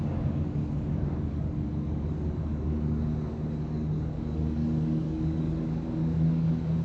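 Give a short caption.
A steady low engine drone over a rumbling background, with a hum whose pitch shifts in short stretches.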